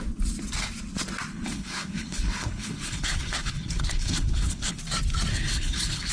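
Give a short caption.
Hands fitting a tractor's diesel filter housing: scattered clicks and knocks of plastic and metal parts being handled and seated, with a low rumble underneath.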